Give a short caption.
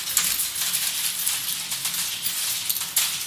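Hot-metal line-casting typesetting machine running as the operator types.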